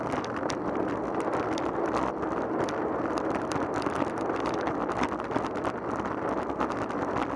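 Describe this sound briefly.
Road bicycle rattling hard over cobblestones.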